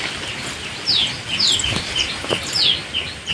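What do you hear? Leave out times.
Birds calling outdoors: rapid runs of high chirps with short falling whistled notes over them, faint, with a few scattered clicks.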